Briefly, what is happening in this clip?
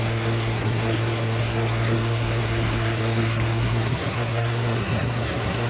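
Boat engine running steadily under way, with rushing water and wind noise.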